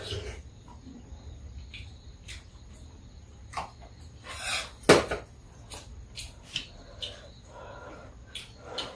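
Eating noodle soup and porridge: scattered slurps and chewing with light clicks of metal chopsticks and a spoon against bowls, the loudest slurp about four and a half seconds in.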